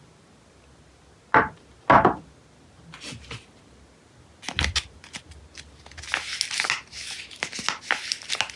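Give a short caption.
A foil soap wrapper crinkling and tearing as a bar of soap is unwrapped by hand, in two stretches of crackling with short gaps.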